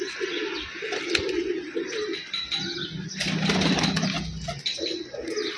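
Domestic pigeons cooing over and over, with a flurry of wing flaps about three seconds in as a hen pigeon is set down on the perch.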